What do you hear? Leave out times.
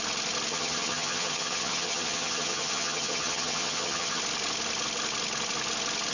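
Toyota 2AZ-FE 2.4-litre four-cylinder engine running steadily, an even mechanical hum with hiss and no change in speed.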